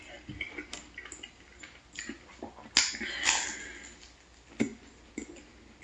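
Close-up mouth sounds of eating a Nutella-filled croissant: soft chewing and lip smacks, with a crackly flaky crunch as a bite is taken about two and a half seconds in, and a few scattered small clicks.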